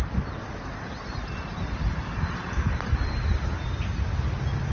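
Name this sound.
golf putt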